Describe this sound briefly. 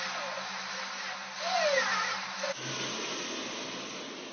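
A small blade shaving a green jewellery-wax rod as it turns in a handpiece.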